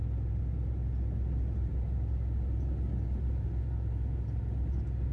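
Steady low drone of a loaded semi-truck's engine and tyres cruising at highway speed, heard from inside the cab.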